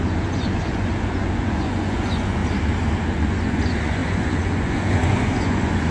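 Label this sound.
road traffic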